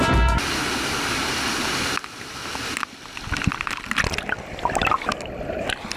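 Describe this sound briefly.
Water of a small rocky waterfall pouring over a camera at water level.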